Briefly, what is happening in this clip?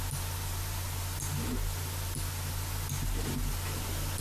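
Light, irregular clicks and taps of a stylus on a drawing tablet while lines and numbers are written, over a steady low hum.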